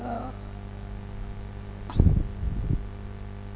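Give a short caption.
Steady electrical mains hum with its overtones, broken by a few short low thumps.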